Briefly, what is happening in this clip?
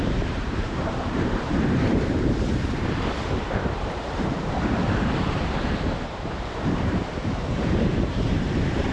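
Wind buffeting the microphone in uneven gusts, over the steady wash of sea waves against the jetty.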